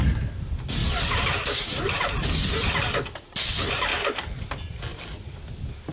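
An airless paint sprayer's gun hissing in four short bursts, each well under a second and about three-quarters of a second apart, as the trigger is pulled and the tip atomises the paint. After the fourth burst only a lower, quieter noise is left.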